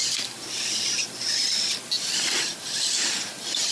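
PhantomX hexapod robot's leg servos whirring faintly in short spells as the legs move, with one sharp click about half a second in.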